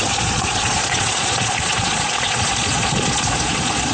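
Fish fillets sizzling in a shallow pan over a wood fire: a steady hiss with scattered faint crackles.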